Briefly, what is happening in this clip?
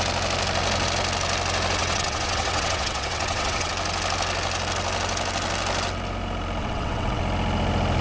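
John Deere 950 tractor's three-cylinder diesel engine running steadily while its sickle bar mower is lowered and raised.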